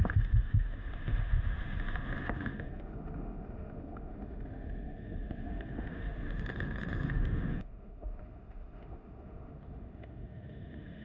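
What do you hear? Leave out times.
Muffled water sloshing and gurgling heard from a camera held underwater in a shallow rock pool, with a faint steady hum.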